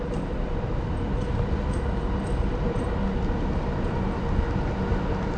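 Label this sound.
street ambience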